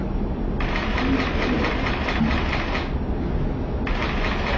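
Two bursts of rapid, even mechanical clicking, the first about half a second in and lasting about two seconds, the second near the end, over a steady low hum.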